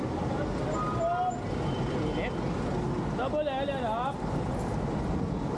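Busy street-market ambience: people's voices talking in short snatches, about a second in and again past the middle, over a steady rumble of road traffic.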